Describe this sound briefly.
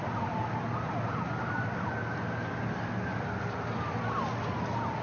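City park ambience: a steady hum of road traffic.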